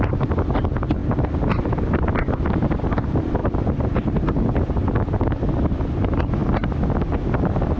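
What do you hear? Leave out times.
Wind buffeting the microphone of a bass boat running fast across the river, with the rush of water and the outboard underneath in steady, gusty noise.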